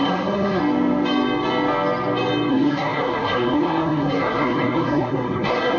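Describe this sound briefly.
Four swinging church bells ringing together in full peal: two cast in 1804, tuned G and E, and two cast in 1855, tuned D and B. Their strokes overlap in dense, unbroken ringing.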